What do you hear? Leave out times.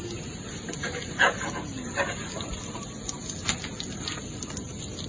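Pancakes frying in butter on a hot griddle, a steady sizzle, with a metal spatula scraping and knocking on the griddle as pancakes are lifted and turned.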